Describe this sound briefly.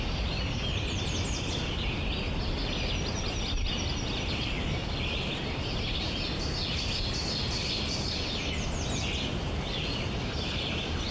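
Dawn chorus of many songbirds singing at once: overlapping high chirps, trills and whistled phrases.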